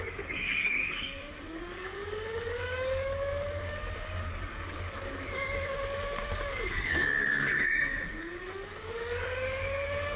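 Go-kart engine revving under acceleration, its pitch climbing steadily, then falling off sharply about six and a half seconds in with a brief louder noisy burst, and climbing again.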